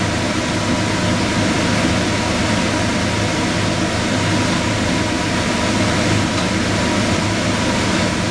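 Saucepan of cola boiling hard down to a thick sugar syrup: a steady bubbling, hissing boil over a steady low hum. Most of the water is gone and the syrup is thickening and starting to burn.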